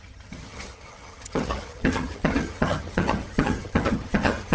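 Footsteps, starting about one and a half seconds in and going at a steady pace of about two and a half steps a second.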